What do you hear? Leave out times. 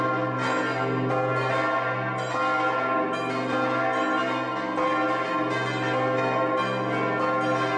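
A full peal of several church bells swinging and ringing together.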